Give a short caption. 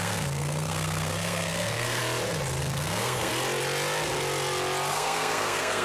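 Formula Offroad buggy engines revving hard as the cars climb a steep sand hill, the pitch rising and falling again and again as the throttle is worked.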